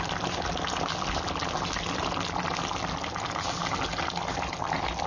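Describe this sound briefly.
Chicken curry simmering in the pan: a steady bubbling and sizzling full of small pops.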